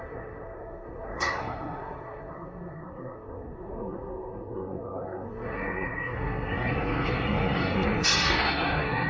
Soundscapes > Nature
Here are a few edits from a long recording (12 hour) of storm Bert November 2024 here in central Scotland. The sounds are both the wind swelling on the harp in addition to the rain hitting the strings of my DIY electric aeolian harp. THis is a selection of short edits that reflect the more interesting audio moments captured.